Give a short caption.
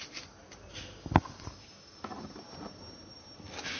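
Dry rolled oats rustling as they are scooped with a ceramic cup in a steel bowl, in short scattered bursts.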